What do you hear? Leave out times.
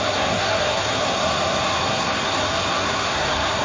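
Dyson DC11 canister vacuum cleaner running at full speed, its motor giving a steady high whine over an even rush of airflow; the motor sounds healthy.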